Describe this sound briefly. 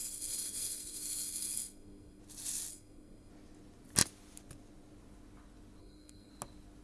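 Round diamond-painting drills rattling and sliding in a plastic sorting tray as it is shaken.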